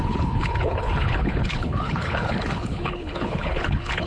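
Kayak paddle strokes splashing in the water, with wind buffeting the microphone.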